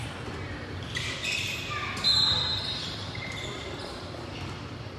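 Basketball in play: the ball bouncing and players moving on the court amid voices, with a short, loud, high-pitched squeal a little over two seconds in.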